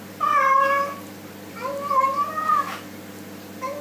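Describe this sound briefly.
Domestic cat meowing with its mouth full while eating from its bowl.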